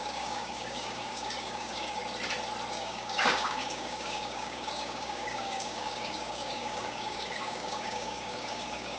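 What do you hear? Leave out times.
Aquarium water circulation: steady running, bubbling water from the tank's filter and air line.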